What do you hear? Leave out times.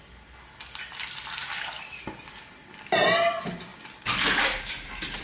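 Wooden spoon stirring thick ogi (maize pap) in a steel pot: faint soft scraping and small clicks.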